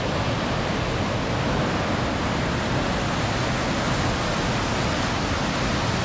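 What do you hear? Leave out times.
River rapids and a wide, low waterfall rushing and pouring over rock ledges: a loud, steady rushing of white water that changes abruptly a few times in tone and strength.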